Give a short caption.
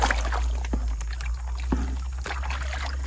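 Water sloshing and splashing as a gold pan of sand and gravel is swirled and dipped in a shallow stream.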